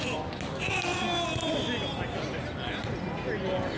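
Volleyball being hit during a beach volleyball rally: a series of sharp slaps of hands and forearms on the ball. Players' voices call out about a second in.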